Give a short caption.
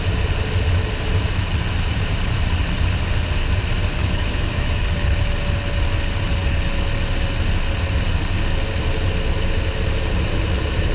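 Car cruising at a steady highway speed: constant wind rush and road noise on an outside-mounted microphone over a low, even engine drone, with no revving.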